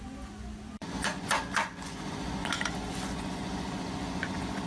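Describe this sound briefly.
Pneumatic impact wrench briefly spinning up and winding down on the hub nut of a rusted concrete-mixer wheel.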